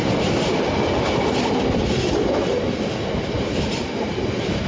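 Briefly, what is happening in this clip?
Freight train rolling past at close range, its wagon wheels clicking over the rail joints in a loud, steady run.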